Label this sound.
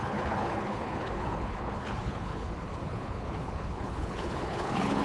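vehicle engine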